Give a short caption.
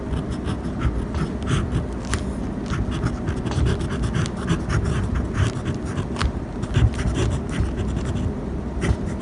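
Fountain pen nib scratching on paper in quick, irregular strokes and short pauses, writing Chinese characters in cursive script.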